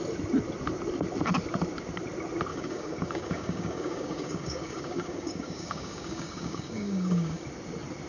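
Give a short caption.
Underwater ambience of scuba divers: a steady hiss of regulator breathing and rising exhaust bubbles.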